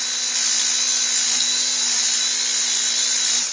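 Milwaukee M12 Fuel die grinder converted to a 1/2-inch belt band file, running at a steady high whine as its belt sands the curve of a metal pipe. Near the end it is switched off and winds down.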